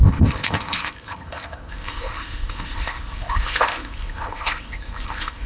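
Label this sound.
boat hull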